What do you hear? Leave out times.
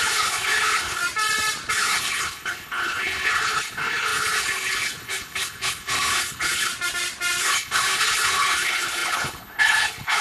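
A bus's basuri telolet horn, a set of multi-tone air horns, playing a tune.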